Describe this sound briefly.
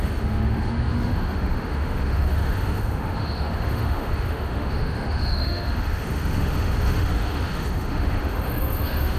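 City street traffic: a steady rumble of passing vehicles.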